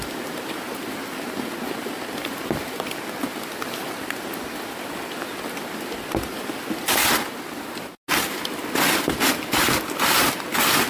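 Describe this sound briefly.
Soft grass broom sweeping a stone-paved floor.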